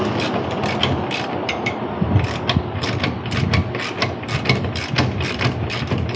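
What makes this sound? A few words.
ratchet wrench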